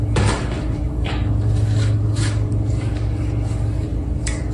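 A few faint rasping strokes of an onion being grated on a metal box grater.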